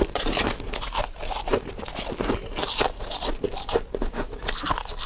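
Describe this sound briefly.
Close-miked mouth crunching and chewing of fluffy, frosty shaved ice: a dense, irregular run of crisp crunches.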